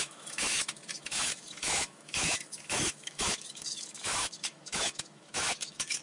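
Cordless drill-driver run in many short bursts, backing screws out of sheet-metal access panels, with metal clinks and scrapes between.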